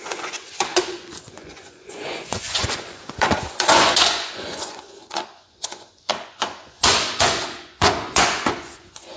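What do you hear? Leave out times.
Swisstrax interlocking plastic garage floor tiles being dropped into place and snapped together, making an irregular run of many sharp snaps, clicks and knocks.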